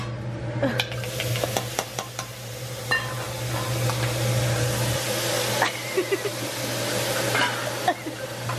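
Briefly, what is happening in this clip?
Food sizzling on a hot cooking surface, with scattered sharp clicks of metal utensils, over a steady low hum.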